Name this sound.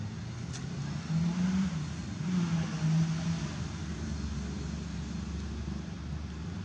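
traffic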